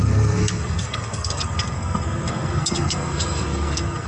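Mitsubishi Canter 125's diesel engine idling steadily, with a few light metallic clicks from a spanner working a nut at the injection pump.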